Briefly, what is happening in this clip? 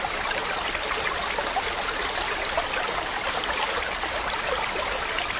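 River water flowing, a steady, even rush with no change in strength.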